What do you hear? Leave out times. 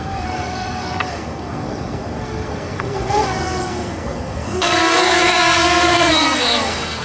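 Small DJI Mavic quadcopter drone.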